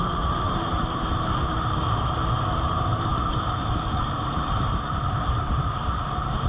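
Dirt bike engine running steadily at cruising speed while riding over gravel, with a heavy low rumble and no change in pace.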